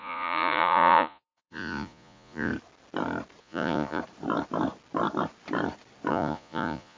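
Pig sounds: a rising squeal lasting about a second, then short grunts repeating evenly about twice a second.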